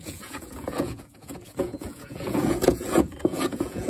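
Handling noise as a rubber power steering drive belt is worked by hand around the plastic blades of the engine's clutch fan, with the engine off. Rubbing and scraping with irregular knocks, busier in the second half, and a sharp click near the end.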